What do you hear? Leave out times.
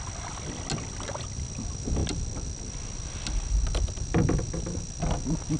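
Scattered sharp clicks and knocks of fishing gear and the kayak hull while a small bass is played on a baitcasting rod and landed.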